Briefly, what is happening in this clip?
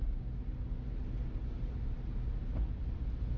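Inside a car driving on a rain-soaked road: a steady low rumble of engine and road noise, with a hiss of tyres on the wet pavement.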